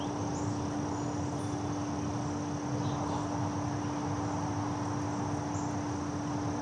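Backyard ambience: a steady high-pitched insect drone and a steady low hum over a soft haze, with a few faint short high chirps scattered through.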